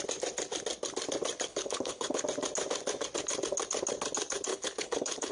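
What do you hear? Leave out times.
Wire whisk beating melted butter, sugar and eggs in a stainless steel bowl.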